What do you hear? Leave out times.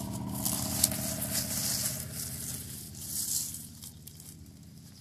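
Dry garlic leaves and stalks rustling and crackling as the plants are gripped and pulled out of the soil.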